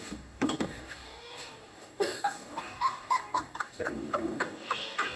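People laughing in short bursts, with pauses between.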